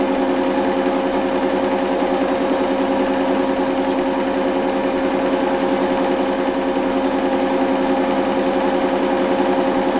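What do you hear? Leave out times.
8mm cine projector running: a steady mechanical whirr and clatter with a constant hum.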